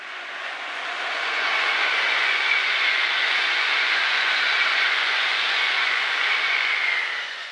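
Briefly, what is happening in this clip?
Shinkansen bullet train passing at speed over a concrete viaduct.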